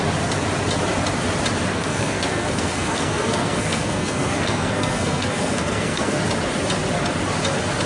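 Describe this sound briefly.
Automatic woven-label cutting and folding machine running, its cutting and folding stroke clicking at a steady rhythm over a continuous mechanical noise.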